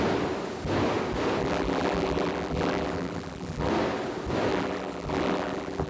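Fighter-jet turbine engine of a jet dragster running loud at the start line, a dense rumbling noise that surges and eases several times.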